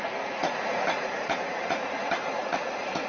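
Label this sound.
hammer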